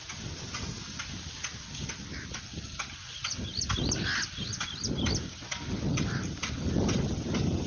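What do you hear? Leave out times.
Dry sunflower stalks and leaves rustling and crackling as a bundle of them is carried through a crop field, with irregular sharp clicks throughout.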